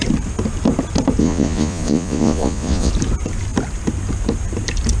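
Small irregular knocks and slaps of water against a plastic pedal kayak's hull, several a second, the sharpest about two seconds in, over a steady low rumble.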